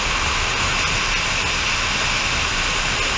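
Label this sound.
vehicle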